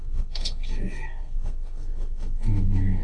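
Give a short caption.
Small clicks, taps and scrapes of hands pulling parts off a 3D printer's extruder carriage, over a steady low hum.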